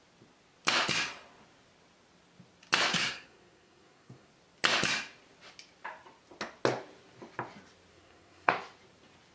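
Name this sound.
nail gun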